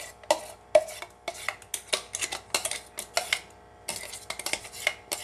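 Metal spoon scraping and clinking against the inside of a steel bowl as thick mango puree is scraped out into another steel bowl: irregular clinks and scrapes, with a short lull about three and a half seconds in.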